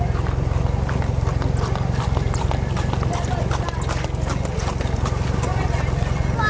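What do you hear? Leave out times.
Outdoor street sound with a steady low rumble and some voices.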